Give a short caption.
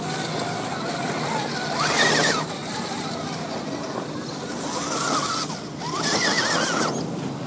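Electric motor and gears of an Axial XR-10 RC rock crawler whining in several short bursts as it climbs sandstone, the pitch rising and falling with the throttle.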